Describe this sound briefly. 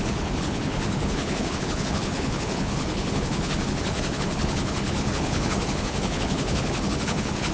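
Cocoa powder being dusted onto toast.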